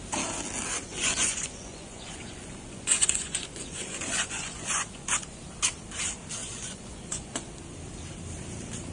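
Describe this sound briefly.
Large banana leaves rustling and crackling as they are handled and trimmed with a machete, in irregular bursts and sharp snaps.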